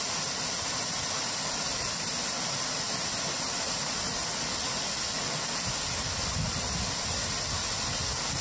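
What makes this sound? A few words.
flowing water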